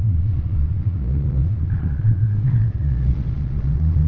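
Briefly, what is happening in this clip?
Airflow buffeting the microphone of a paraglider in flight: a steady low rumble of wind noise.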